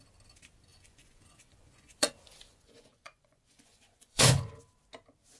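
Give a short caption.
Metal tools and pieces clattering and clinking on a steel workbench.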